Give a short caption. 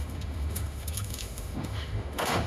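Small metal objects clinking and knocking as they are handled: light clicks.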